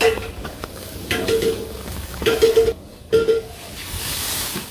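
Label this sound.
straw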